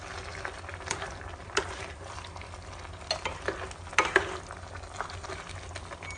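A spatula stirring a pot of pinakbet, wet vegetables in a thin sauce: soft shifting and slopping, with several sharp knocks of the spatula against the pot, loudest a little past the middle. Under it runs a steady simmering sizzle.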